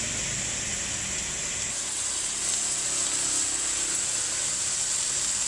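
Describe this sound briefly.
Beef patties and sausages sizzling on a flat-top griddle, a steady hiss, over the continuous noise of street traffic.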